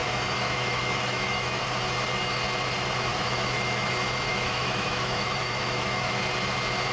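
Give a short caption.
Westinghouse J34 turbojet running steadily, a high turbine whine over a constant rushing roar, with no change in throttle.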